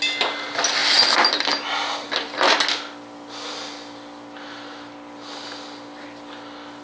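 Small metal parts and tools clattering on a workbench as things are moved about, with a sharp clack a little under two and a half seconds in. Then quieter soft rustling, about once a second, as a JB Weld blister pack is handled.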